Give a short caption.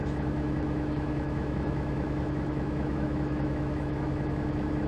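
Diesel engine of a 2003 Mercedes-Benz O530 Citaro Ü bus idling steadily, heard from inside the passenger cabin.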